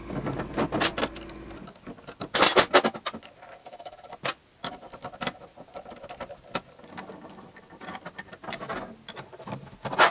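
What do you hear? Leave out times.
Steel parts of a thread-die holder handled and assembled on a steel workbench: irregular clinks, rattles and scrapes of metal on metal as set screws are turned in with a hex key and the die and handles are fitted.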